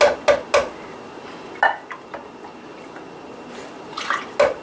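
Skimmed cream poured from a cup into a plastic Cuisinart food-processor bowl: dripping, with sharp taps of the cup against the bowl. There are four quick taps at the start, one about two seconds in, and a cluster near the end.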